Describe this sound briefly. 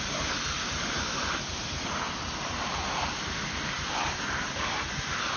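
Pressure washer jet spraying a hubcap with a loud, steady hiss.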